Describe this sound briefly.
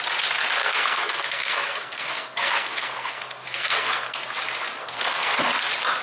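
Clear plastic packaging bag crinkling and rustling in irregular bursts as a hand plane is worked out of its sealed wrapping.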